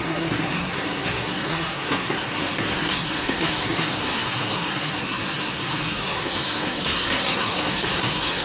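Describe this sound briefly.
World Dryer push-button hand dryer running its timed cycle.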